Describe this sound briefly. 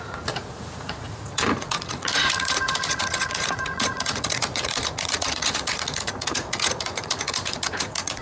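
Fast typing on a computer keyboard.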